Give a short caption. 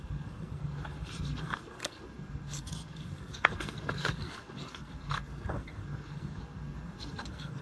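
Paper pages of a large paperback book being turned and handled.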